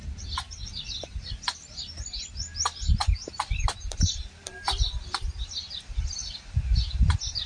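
Peacock pecking bajra millet from a bowl: irregular sharp clicks of its beak striking the bowl, a few a second, with small birds chirping steadily behind.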